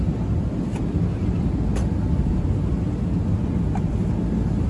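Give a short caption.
Steady low mechanical drone, with a few sharp metal knocks and clanks from a three-phase electric motor being handled and set on its mounting base.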